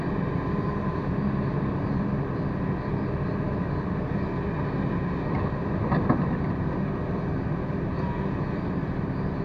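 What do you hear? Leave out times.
Hyundai wheeled excavator's diesel engine running steadily under hydraulic load as it digs and swings soil, with a few sharp knocks from the bucket and arm.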